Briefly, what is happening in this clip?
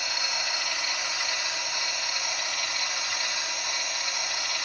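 Miele W1 front-loading washing machine running a wash, its drum motor whining as it turns the drum, with three short pauses.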